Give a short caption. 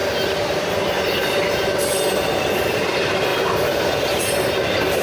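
Double-stack intermodal well cars rolling past: a steady rumble of steel wheels on the rails.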